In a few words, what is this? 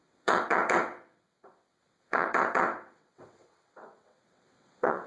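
center punch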